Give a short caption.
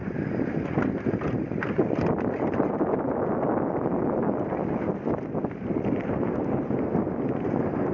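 Downhill mountain bike (Norco Aurum) running down a dry dirt trail: tyres rolling over dirt and roots with a steady rumble, the bike rattling in frequent sharp clicks and knocks, and wind buffeting the helmet camera's microphone.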